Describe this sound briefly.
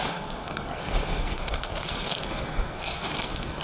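Footsteps crunching and rustling through dry fallen leaves on a forest floor.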